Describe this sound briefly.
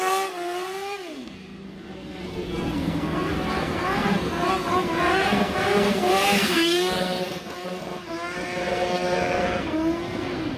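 Motorcycle engine revving hard on a drift run.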